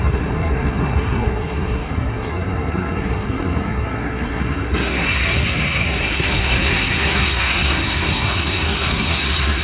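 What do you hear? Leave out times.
Freight train cars rolling past with a steady low rumble.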